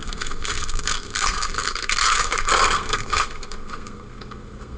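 A foil trading-card pack being torn open, its wrapper crinkling and crackling. The rustling dies down near the end.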